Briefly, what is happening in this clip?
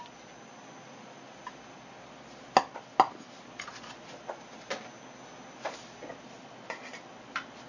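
Kitchen knife and stainless steel bowl clinking and tapping as minced okra is scraped up and put into the bowl: scattered light taps.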